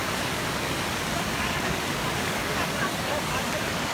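Fast mountain river rushing over rocks, a steady wash of water noise, with faint voices over it.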